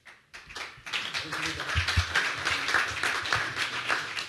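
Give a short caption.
Audience applause.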